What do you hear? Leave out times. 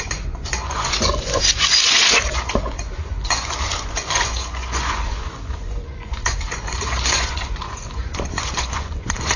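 Stainless-steel knives, kitchen scissors and a sharpening steel clinking and rattling against a metal knife stand as they are handled and slotted in, a run of sharp clicks and short clatters.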